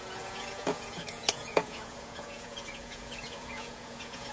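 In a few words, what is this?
tap water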